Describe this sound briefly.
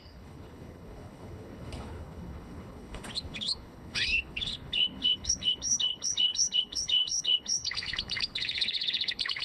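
Spanish Timbrado canary singing. It opens with a few short phrases.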